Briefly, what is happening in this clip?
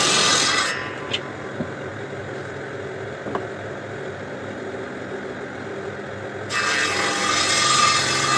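A few light knocks of wood being handled.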